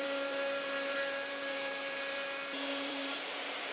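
Handheld plunge router running at full speed and cutting along a strip of wood: a loud, steady whine over a hum, with a slight change in its tone about two-thirds of the way through.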